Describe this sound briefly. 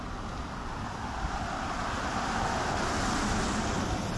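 Car tyres hissing on a wet road as a vehicle draws near.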